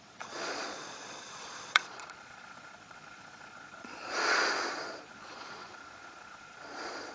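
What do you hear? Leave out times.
Kitfox light plane's propeller engine running steadily at close range as it taxis on grass.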